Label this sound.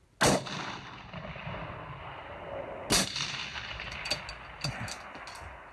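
rifle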